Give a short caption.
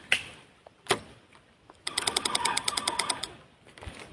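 Spinning reel being cranked in short bursts to retrieve a lure.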